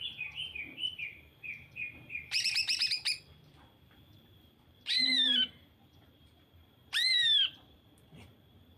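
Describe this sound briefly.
Female greater green leafbird (cucak ijo) calling.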